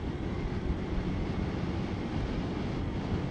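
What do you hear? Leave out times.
Hero XPulse 200 4V motorcycle's single-cylinder engine running under way, its note rising and falling gently with speed, over a steady rush of wind and road noise on the microphone.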